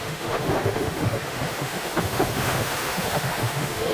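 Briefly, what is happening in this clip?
Hurricane winds buffeting the microphone over storm surf washing up the beach.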